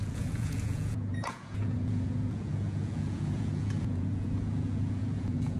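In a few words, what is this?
machine hum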